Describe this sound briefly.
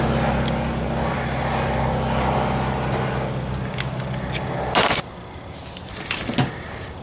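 Cordless drill boring a pin hole through a Delrin screwdriver-handle scale.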